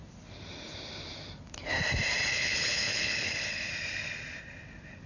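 A woman breathing out during a deep stretch. A faint breath about half a second in is followed by a long exhale that starts with a sharp puff around one and a half seconds in and fades away over about three seconds.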